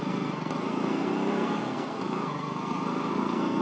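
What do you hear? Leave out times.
KTM RC 200's single-cylinder engine running steadily at low revs as the motorcycle is ridden at low speed.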